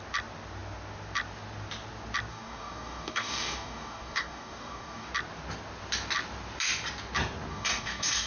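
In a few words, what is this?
wall clock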